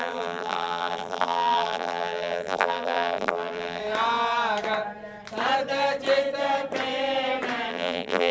Rishikesh - cérémonie de la fin d'après-midi